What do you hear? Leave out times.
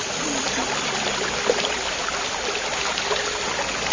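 Forest ambience: a steady high-pitched insect drone with scattered bird chirps.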